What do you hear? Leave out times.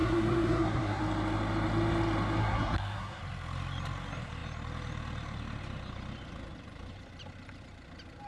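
Kubota M6040SU tractor's four-cylinder diesel engine running steadily under load while pulling a disc plough through dry soil.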